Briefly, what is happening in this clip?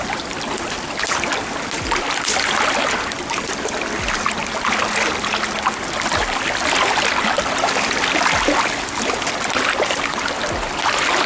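Wood bonfire crackling, with sharp irregular pops, over small waves lapping in gentle swells against a rocky lakeshore.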